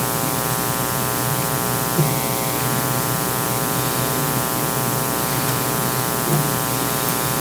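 Steady electrical mains hum and buzz, with two faint taps, one about two seconds in and one near the end.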